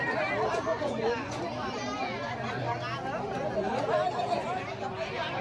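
Chatter of a packed crowd, many voices talking over one another close around, with a low steady hum underneath.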